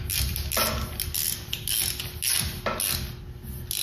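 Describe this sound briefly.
Hand socket ratchet clicking in several short runs of strokes, tightening bolts on an engine by hand.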